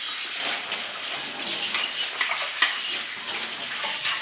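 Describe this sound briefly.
A knife and a steel bowl clinking and scraping while boiled potatoes are cut into pieces.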